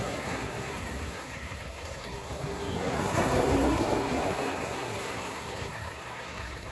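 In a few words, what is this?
waves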